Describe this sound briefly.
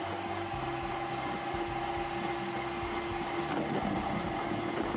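Electric hand mixer running, its twin beaters whipping egg whites and sugar into meringue in a plastic tub.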